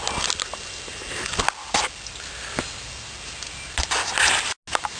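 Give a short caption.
Small wood campfire crackling: a handful of sharp, irregular pops over a faint hiss.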